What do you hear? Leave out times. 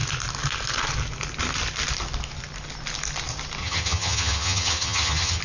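Clear plastic bag crinkling irregularly as a paper decal sheet is slid out of it and handled, with a few louder crackles.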